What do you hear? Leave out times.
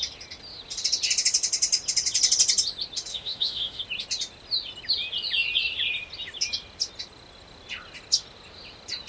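Songbirds singing, with several overlapping.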